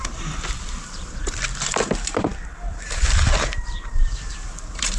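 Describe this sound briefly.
A shovel scraping into a pile of earth and stones and tossing the dirt into a metal wheelbarrow.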